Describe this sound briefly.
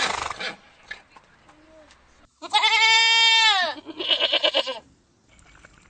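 Goats bleating.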